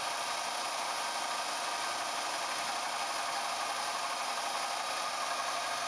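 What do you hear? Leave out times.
1982 Phillips gun drilling machine running.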